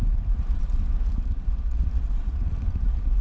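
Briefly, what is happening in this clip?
Wind buffeting the microphone of a camera riding on a moving bicycle: a loud, unsteady low rumble.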